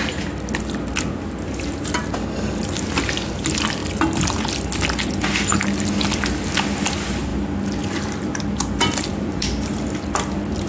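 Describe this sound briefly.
Raw chicken pieces mixed by hand into a thick, wet chicken 65 batter of flour, curd and oil in a steel bowl: irregular wet squelches and slaps over a steady low hum.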